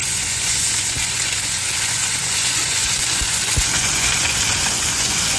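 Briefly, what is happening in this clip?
Raw pork belly and pork shoulder sizzling in a hot cast-iron skillet.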